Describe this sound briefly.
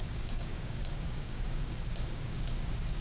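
A handful of sharp, irregularly spaced clicks from a computer mouse and keyboard being worked, over a steady low hum.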